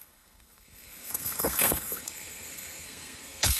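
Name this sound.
rifle gunshot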